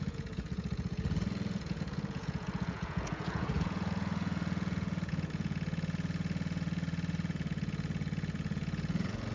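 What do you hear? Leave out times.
Honda Monkey mini bike's small four-stroke single-cylinder engine running as the bike is ridden.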